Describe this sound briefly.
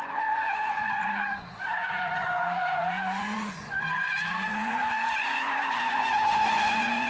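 Drift cars sliding through a corner, one after another. The engines rev hard and rise and fall with the throttle over tyre squeal from the spinning rear wheels.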